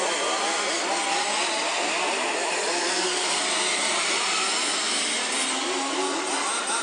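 Several 1:5 scale petrol radio-controlled Formula 1 cars racing, their small two-stroke engines buzzing together, each rising and falling in pitch as they accelerate and back off through the corners.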